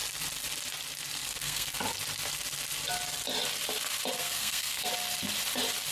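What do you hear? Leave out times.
Minced garlic and onion sizzling in oil in a wok, stirred with a metal spatula that clicks and scrapes against the pan.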